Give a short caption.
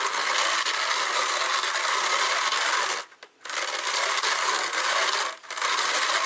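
Wooden drum carder's drums being turned by hand as wool fibre is fed onto the carding cloth.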